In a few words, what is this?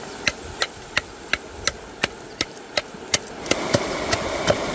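chopping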